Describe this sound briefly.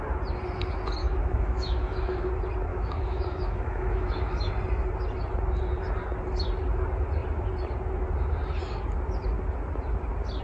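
Outdoor bird sounds: small birds chirping many times and crows cawing a few times, over a steady low rumble.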